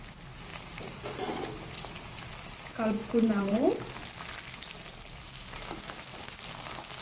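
Chicken pieces and green chillies deep-frying in hot oil in an iron kadai: a steady sizzle and crackle, with a steel ladle stirring them near the end. A short pitched sound dips and rises about two and a half seconds in.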